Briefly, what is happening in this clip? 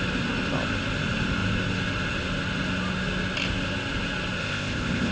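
Steady hum of diesel bus engines running at a town-centre bus stop, with faint voices of passers-by now and then.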